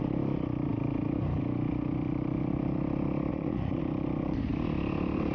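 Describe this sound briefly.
Yamaha YZ250F single-cylinder four-stroke dirt bike engine running under throttle while riding, heard from on the bike; the engine note holds steady and dips briefly several times as the throttle eases.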